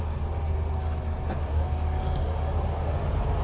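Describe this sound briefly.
Scania DC13 13-litre inline-six diesel of a Scania K360IB bus running under way, a steady low drone.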